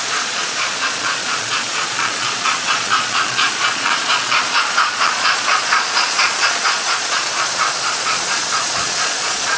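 Model railway trains running, with a sound-fitted model steam locomotive chuffing at about three beats a second over a steady hiss. The beat gets louder toward the middle and fades near the end.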